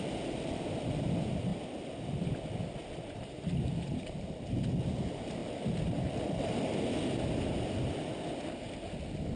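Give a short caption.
Sea surf breaking and washing up the sand at the water's edge.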